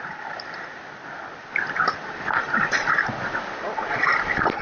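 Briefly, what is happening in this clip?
River water gurgling and splashing against a kayak hull right by the microphone as the boat drifts through a shallow rapid. It comes in uneven surges.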